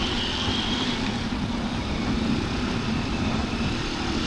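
Honda TMX125 Alpha motorcycle's single-cylinder four-stroke engine running steadily while riding, under an even rushing noise.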